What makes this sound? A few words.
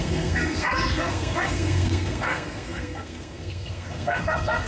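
animal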